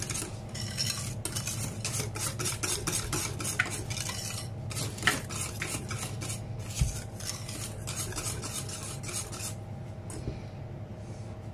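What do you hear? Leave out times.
A metal wire whisk beating thick chocolate cake batter in a glass bowl.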